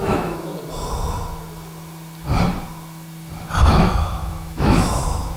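A sung note fades out, then a few slow, heavy breaths about a second apart over a faint steady hum, the loudest a sharp intake about two-thirds of the way through.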